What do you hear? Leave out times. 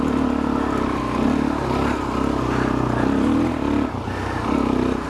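Suzuki DR-Z400SM's single-cylinder four-stroke engine running as the bike is ridden along a dirt trail, its loudness rising and falling with the throttle.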